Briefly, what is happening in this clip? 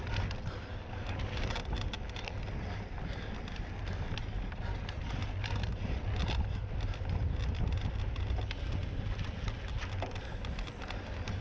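Heavy wind rumble on the microphone, with dense crackling and rattling clicks all through.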